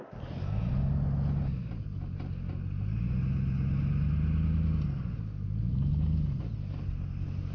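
Snowmobile engine running at low speed, its pitch rising and falling a few times as the throttle is worked.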